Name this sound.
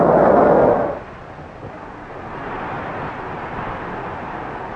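crowd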